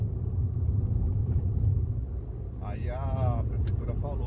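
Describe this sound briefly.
Steady low road and engine rumble heard inside a moving car's cabin at highway speed.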